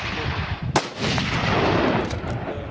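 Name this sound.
rifle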